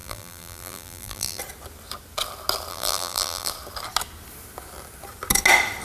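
Small handling clicks and scrapes of a plastic panel-mount socket being seated and turned in a hole in a thin plywood faceplate, starting about a second in, then one sharper knock about five seconds in.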